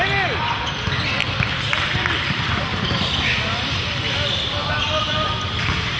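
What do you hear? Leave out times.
Basketball being dribbled on a hardwood gym floor during play, with sneakers squeaking in short bursts as players cut and run, and the voices of players and spectators calling out.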